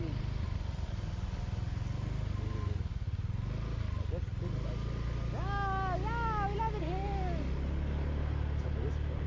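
Steady low rumble of a moving road vehicle. About two-thirds of the way through, a person's voice makes drawn-out sounds that rise and fall in pitch.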